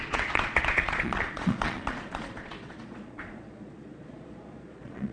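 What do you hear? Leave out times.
Audience applause: a small crowd clapping.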